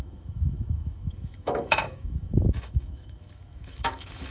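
Wind buffeting the microphone, with a brief knock about two seconds in and a white paper towel rustling near the end as it is handled.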